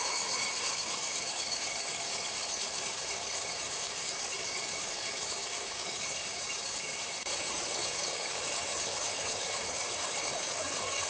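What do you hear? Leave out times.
Horizontal band sawmill running, its thin blade cutting through a large hardwood log: a steady hiss with a faint whine.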